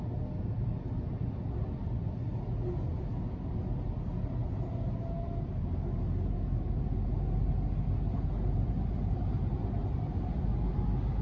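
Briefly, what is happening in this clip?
Canada Line SkyTrain car running at speed, heard from inside the car.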